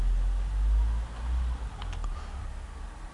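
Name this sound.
rumble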